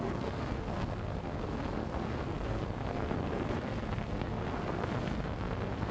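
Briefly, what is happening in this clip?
DJI Phantom 2 quadcopter's propellers and motors running in flight, a steady hum picked up by the GoPro mounted on the drone, with wind noise on the microphone.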